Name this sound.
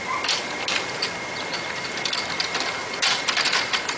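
easel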